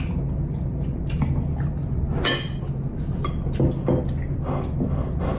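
Close-miked eating sounds: short wet mouth clicks and smacks while eating rice and curry by hand, with light taps of fingers and dishes on the plates. The sharpest click comes about two and a half seconds in, and a pair near four seconds, over a steady low hum.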